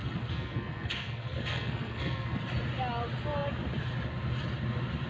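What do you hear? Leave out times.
A vehicle's engine and road noise running steadily, with a constant low hum, while voices come and go over it.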